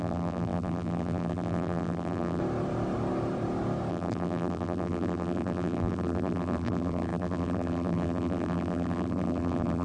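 Outboard motor on a small flat-bottomed fishing boat running steadily under way, a constant engine hum with a few steady tones.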